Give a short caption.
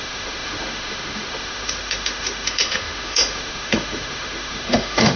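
Scattered small metal clicks and ticks of a 3 mm Allen key working the screws on a resin printer's build-plate bracket as they are loosened for bed levelling.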